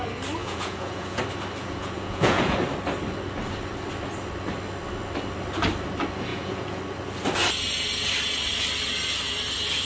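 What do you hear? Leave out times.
Work on an old corrugated-sheet roof on a bamboo frame.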